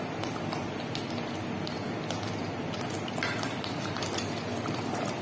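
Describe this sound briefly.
Thick hot alamang (shrimp paste) sauce simmering in a pot.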